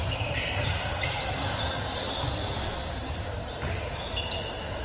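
Basketball game sounds: a basketball bouncing on an indoor court, with many short high squeaks, typical of sneakers on the floor, and faint voices in the background.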